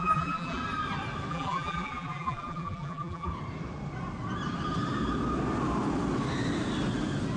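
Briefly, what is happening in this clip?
Steel looping roller coaster running on its track, a steady rushing noise, with riders screaming again and again in long rising-and-falling cries.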